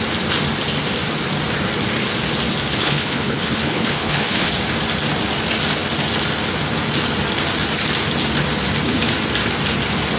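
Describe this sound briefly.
A salmon steak frying in oil in an iron skillet.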